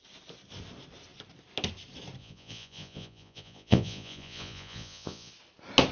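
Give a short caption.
A drywall sheet being handled and fitted against wall framing: scattered knocks, thumps and scraping.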